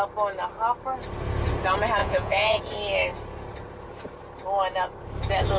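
Indistinct talk over the low rumble of a heavy diesel engine, which swells briefly about one and a half seconds in and grows louder again near the end.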